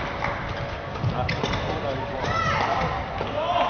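Badminton play on an indoor court: a sharp hit on the shuttlecock right at the start, then lighter knocks and short high squeaks, over steady hall noise.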